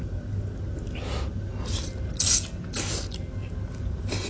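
A person slurping up stir-fried noodles in a string of short, hissing sucks, the loudest about two seconds in, over a steady low hum.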